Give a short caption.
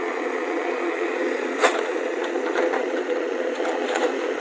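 JCB JS140 tracked excavator's diesel engine running steadily while it digs and swings.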